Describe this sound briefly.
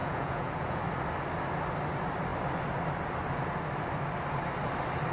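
Steady cabin noise of a jet airliner: an even rush of engine and airflow noise with a low drone underneath, unchanging throughout.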